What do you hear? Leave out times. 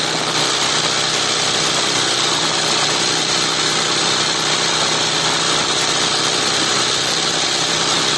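Embroidery sewing machine running steadily at speed, its needle stitching fast through cloth held in a hoop.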